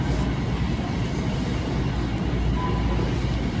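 Steady low rumble of a large store's background noise, with a brief faint tone about three seconds in.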